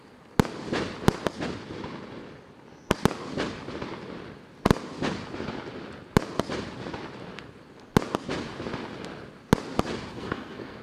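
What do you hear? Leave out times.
Maxsem SB-19-02 'Love of Blue' firework cake, 30 mm calibre with 19 shots, firing its shots one after another.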